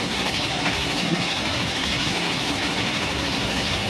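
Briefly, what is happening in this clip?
Diesel engine of a JCB 3DX backhoe loader running steadily as its backhoe arm digs sand, a continuous machine rumble with a few sharp clicks and knocks scattered through it.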